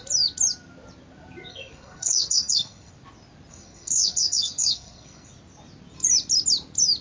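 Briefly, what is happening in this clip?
White-eye (pleci) singing.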